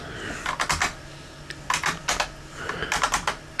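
Computer keyboard keys clicking in short, irregular groups of keystrokes.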